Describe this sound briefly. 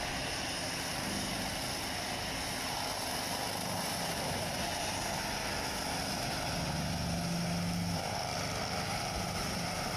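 A 330 hp tractor's diesel engine working under load while its front-mounted MF-705 soil milling mulcher rotor spins, shredding brush and soil: a loud, steady drone and grinding.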